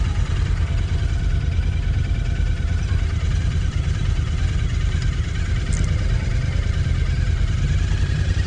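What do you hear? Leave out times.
Motorcycle engines idling and running at low speed, the nearest a Royal Enfield Interceptor 650 parallel twin.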